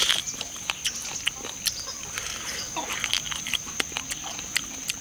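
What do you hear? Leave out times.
Close-up eating sounds of a man gnawing meat off a braised yak rib: chewing, lip smacks and many short wet clicks.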